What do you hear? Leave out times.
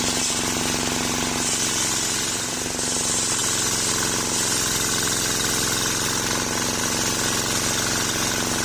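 Homemade table circular saw ripping a waru log lengthwise: a steady machine drone with the blade's whine.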